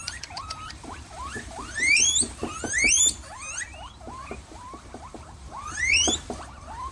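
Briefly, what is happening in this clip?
Guinea pigs wheeking: rapid series of high squeals, each rising steeply in pitch.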